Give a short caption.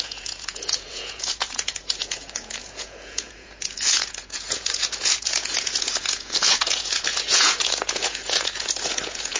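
Foil trading-card booster pack wrapper being torn open and crumpled in the hands: dense crinkling.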